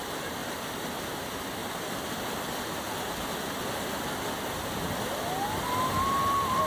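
Water rushing steadily down a stepped concrete tubing chute. About five seconds in, a person's long shout rises, holds, then drops off near the end as riders in inner tubes start down the chute.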